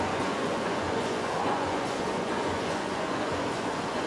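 Old stationary hot-bulb engines running, a steady mechanical clatter with low thuds about twice a second.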